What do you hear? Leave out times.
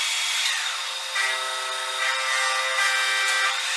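Metal lathe running with a hissing, rubbing noise as a hand presses against the spinning chuck and workpiece.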